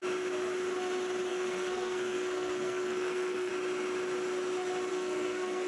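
CNC router milling an MDF door panel: a continuous machine whir with one steady tone. It starts abruptly and holds level throughout.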